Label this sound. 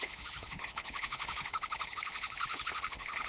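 toy motor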